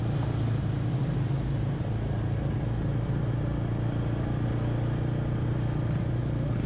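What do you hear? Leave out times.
ATV engine running at a steady, even throttle, heard from the rider's seat as it moves along a dirt track.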